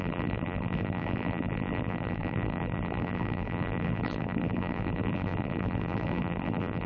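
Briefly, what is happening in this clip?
Interior running noise of a Taiwan High Speed Rail 700T train at speed, heard inside the passenger car.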